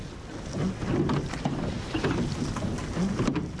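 Surf boat under oars at race pace: water rushing along the hull and wind buffeting the microphone make a loud low rumble that rises and falls.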